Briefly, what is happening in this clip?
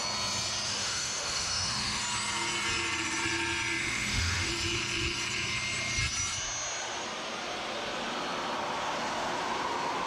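Table saw running continuously, its blade cutting through laminate flooring planks.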